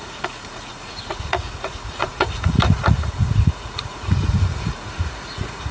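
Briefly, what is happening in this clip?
Plastic air filter housing lid on a Citroën DS3 being refitted and its screws tightened with a ratchet: scattered small clicks and knocks of tool and plastic, with three spells of duller, low handling bumps.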